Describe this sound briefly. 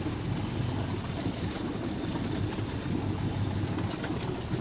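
Boat engine running steadily under way, a low drone with a hiss of wind and water over it.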